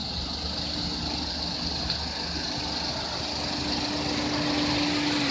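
Engine noise: a steady low rumble with a hum that dips slightly in pitch and stops about five and a half seconds in.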